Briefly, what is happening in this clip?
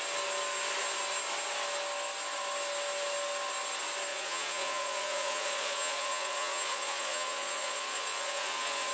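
Bissell CrossWave wet-dry vacuum-mop running in hard-floor mode while pushed back and forth over a hardwood floor. The motor gives a loud, steady whine with a hiss, holding level throughout.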